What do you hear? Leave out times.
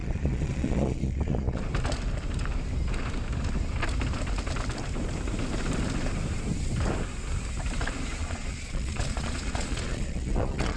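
Mountain bike riding fast down a dirt trail: wind buffeting the camera microphone over the tyres rolling on dirt, with occasional knocks and rattles from the bike over bumps.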